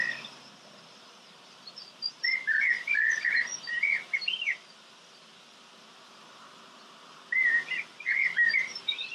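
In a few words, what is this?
bird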